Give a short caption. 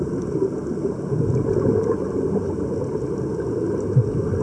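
Muffled underwater bubbling and low churning rumble, heard through a submerged camera, as air streams out of sea-walker diving helmets fed by hoses.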